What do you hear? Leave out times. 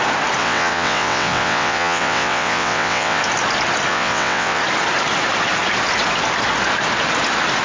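Steady rain falling: an even hiss with fine pattering ticks.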